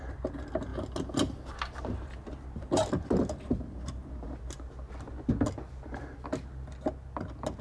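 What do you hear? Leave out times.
Plastic trim clips and panel pieces clicking and knocking as they are handled and pressed into place.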